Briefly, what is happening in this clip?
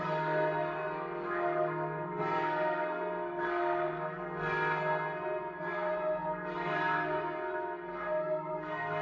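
Neumünster church bells ringing together in a full peal, several pitches overlapping with long humming tones.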